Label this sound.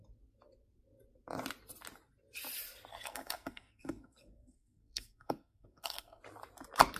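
pry tool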